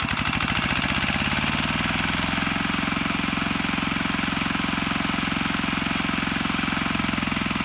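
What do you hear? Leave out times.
Single-cylinder diesel engine of a two-wheel walking tractor starting up.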